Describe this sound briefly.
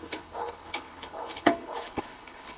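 Scattered clicks and knocks of metal parts being handled as an oil-system panel with pump, filter and gauges is fitted into its metal box.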